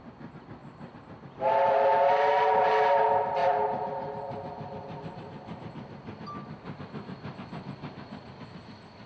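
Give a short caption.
Heritage passenger carriages rolling past over the rails.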